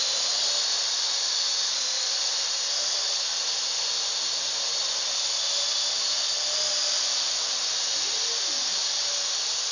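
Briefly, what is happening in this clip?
Parrot A.R. Drone quadcopter's four electric motors and propellers whining and buzzing steadily as it hovers and moves about. The pitch wavers slightly as the rotor speeds adjust.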